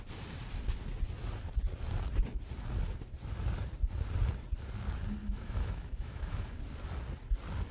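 Fingertips rubbing and scratching the soft plush side of a dry car-wash sponge, making a scratchy rustle in repeated strokes about two a second.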